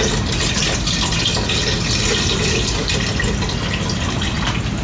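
Chicken stock pouring from a carton into an Instant Pot's stainless steel inner pot, a steady splashing trickle of liquid.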